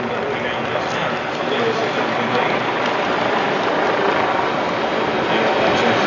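Steady outdoor ambience picked up along a road marathon course: a wash of noise with faint voices of roadside spectators.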